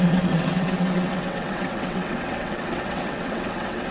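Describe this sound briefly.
Lathe running with a steady hum while its cutting tool scrapes against a spinning metal workpiece.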